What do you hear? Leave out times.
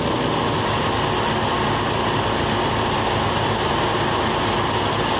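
Grumman F7F Tigercat's twin Pratt & Whitney R-2800 radial engines.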